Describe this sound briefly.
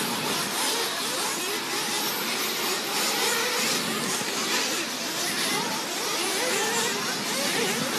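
A field of 1/8-scale nitro RC buggies racing together. Their small two-stroke glow-fuel engines whine at high pitch, many overlapping, rising and falling as the buggies accelerate and brake around the track.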